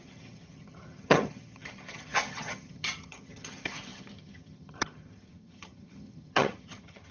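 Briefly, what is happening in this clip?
Bubble wrap and foam packaging being pulled and crinkled by hand, with irregular rustling and several sharp snaps.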